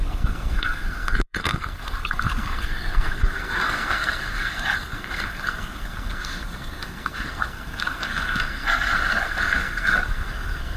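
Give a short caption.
Pool water sloshing and splashing as a yellow Labrador retriever swims and paddles, picked up by a camera at and below the water surface.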